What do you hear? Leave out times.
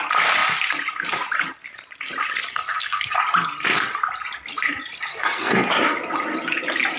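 Fish thrashing in shallow water, splashing and sloshing in irregular bursts with brief pauses.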